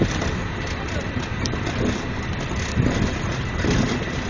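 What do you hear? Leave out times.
Steady running noise of a moving sightseeing tour vehicle, with faint voices in the background.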